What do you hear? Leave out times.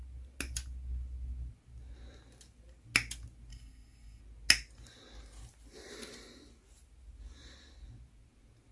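Sprue cutters snipping small parts off a plastic model-kit sprue: sharp single clicks at irregular intervals, about nine in all.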